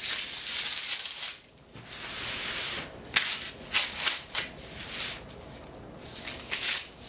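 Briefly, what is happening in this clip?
Dried silk backed with Thai mulberry paper being ripped off binder's board.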